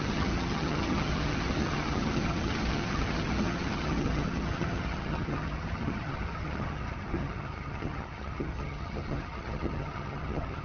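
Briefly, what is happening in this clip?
A car driving through a heavy downpour: a steady hiss of rain and wet road noise.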